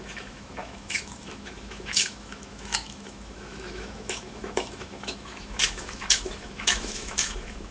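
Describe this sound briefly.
Wet eating sounds from rice and mutton curry eaten by hand: sharp lip smacks and squelches at an irregular pace.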